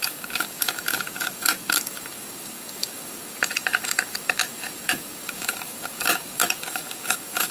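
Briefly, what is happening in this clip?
Light taps and clicks of a small metal screwdriver tip against the parts of a circuit board and the plastic case it sits in, with the case shifting in the hands.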